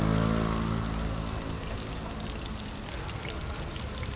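Liquid poured into a large flat pan of pan-fried pork dumplings and buns, over a steady hum that fades out in the first three seconds. After that comes light, scattered crackling of sizzling in the pan.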